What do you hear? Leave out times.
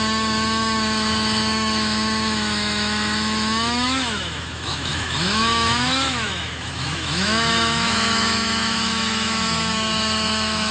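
Stihl chainsaw cutting felled maple limbs and trunk, held at full throttle through three long cuts with short revs up and down between them. A grapple truck's diesel engine idles steadily underneath.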